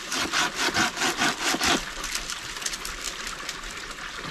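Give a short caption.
Hand saw cutting through a tree branch: quick back-and-forth strokes in four spells, with short pauses between.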